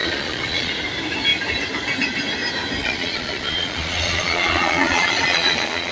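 Freight cars of a fast Norfolk Southern train rolling past on steel rails: a steady rumble with the wheels squealing against the rail and clacking over joints. The last cars pass, ending with the caboose, and the sound fades near the end.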